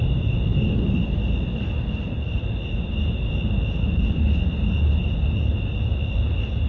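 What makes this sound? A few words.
cricket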